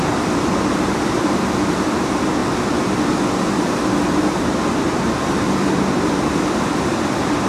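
Steady distant rushing roar of a Boeing 777-300ER's jet engines at taxi power, with a low steady hum underneath.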